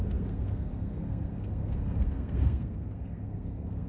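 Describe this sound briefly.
Low, steady rumble of a moving road vehicle heard from inside, engine and road noise.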